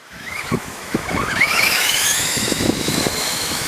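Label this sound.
RC vehicle motor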